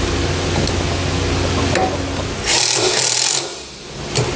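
Cordless impact driver driving a screw to fasten a six-way trailer connector: a steady motor whir for the first couple of seconds, then a short burst of rapid hammering as the screw seats.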